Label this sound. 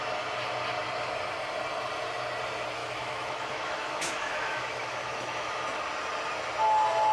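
model train horn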